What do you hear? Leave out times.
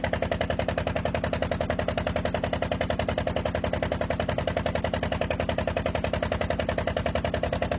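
Small ferry boat's engine running steadily at cruising speed, a loud, rapid, even knocking beat that does not change.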